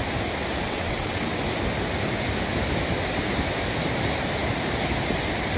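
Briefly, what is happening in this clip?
Sea waves breaking and washing up a pebble beach, a steady surf noise, with wind rumbling on the microphone.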